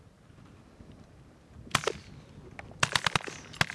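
Volley of shotgun fire from several hunters: one shot about two seconds in, then a rapid string of about five more shots a second later.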